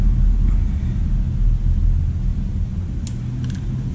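Steady low rumble with a faint hum, and a couple of light metallic clicks about three seconds in from a brake caliper piston compressor tool being worked against the caliper.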